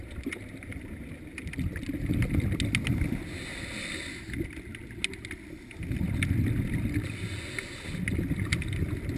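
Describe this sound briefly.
Scuba regulator breathing heard underwater through a camera housing.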